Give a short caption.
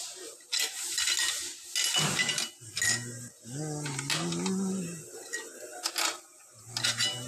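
Small metal parts clicking and clinking sharply a handful of times as they are fitted by hand onto the metal case of a 2020 Toyota RAV4 CVT being assembled. A voice holds a few drawn-out, slowly rising notes in between, without words.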